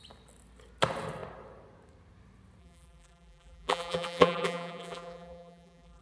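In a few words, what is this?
knock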